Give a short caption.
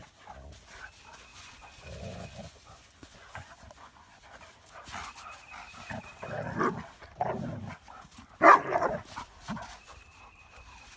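Dogo Argentinos and a Doberman at rough play, barking in short bursts.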